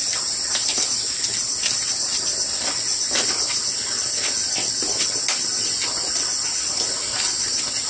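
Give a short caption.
Insects trilling steadily in a high chorus, with scattered faint clicks.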